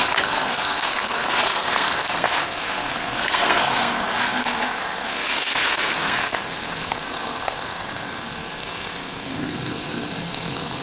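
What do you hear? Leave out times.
Insects trilling: one steady, unbroken high trill.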